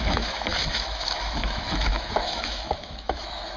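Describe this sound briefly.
Mountain bike rolling fast down a rough dirt trail, picked up through a seatpost-mounted camera: steady tyre-and-trail noise with frequent rattles and knocks from the bike and a low rumble.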